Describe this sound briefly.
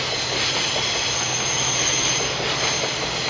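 Freight train hauled by JR Freight DF200 diesel-electric locomotives passing on a curve: a steady low diesel engine drone, and the wagons clattering over the rail joints.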